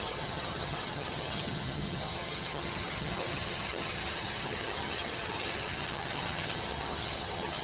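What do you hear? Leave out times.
Passenger carriages running on the rails, heard from an open carriage window: wheels rumbling and clattering over the rail joints.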